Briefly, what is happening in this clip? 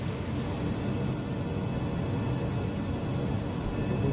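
Rolls-Royce Spey turbofan of a BAC One-Eleven heard from the cabin beside the rear-mounted engine, running steadily with a constant rush and a high whine held on one note while the aircraft rolls on the ground.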